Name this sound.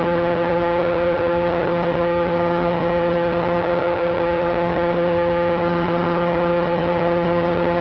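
RC plane motor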